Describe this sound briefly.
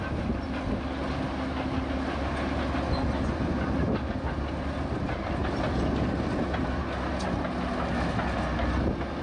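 Zoomlion ZD160S-3 crawler bulldozer working, its diesel engine running under load with the pitch shifting up and down several times. Its steel tracks clank and rattle throughout.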